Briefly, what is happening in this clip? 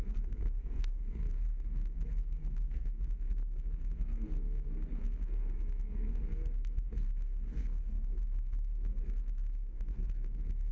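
Nissan Patrol 4WD driving over a rough dirt track, heard from inside the cabin as a steady deep rumble of engine and running gear.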